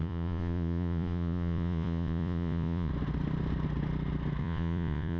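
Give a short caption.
Dirt bike engine running continuously as the bike rides a rough forest trail.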